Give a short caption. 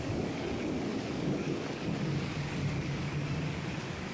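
Torrential rain and strong wind of a rainstorm.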